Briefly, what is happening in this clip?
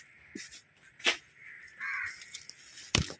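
Scattered sharp knocks and rustles of a long metal rod poking through debris and wood.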